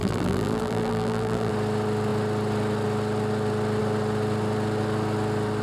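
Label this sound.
lawnmower engine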